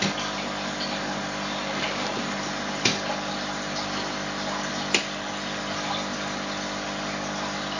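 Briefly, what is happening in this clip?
Aquarium pump running with water moving in the tank: a steady watery hiss over a low, even hum, broken by three short sharp clicks.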